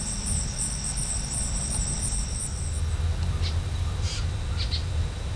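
Midsummer marsh ambience: an insect trilling in a steady, fast-pulsed high rhythm that stops a little after halfway, followed by a few short high chirps, over a low steady rumble.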